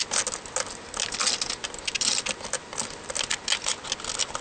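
Plastic and metal parts of a ThinkPad Z61t laptop clicking and rattling as they are handled and lifted apart: a run of light, irregular clicks and taps.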